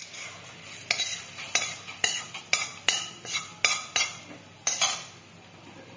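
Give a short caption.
Ghee tempering of cumin, curry leaves and pepper sizzling in a stainless steel kadai while a perforated steel ladle stirs and clinks against the pan.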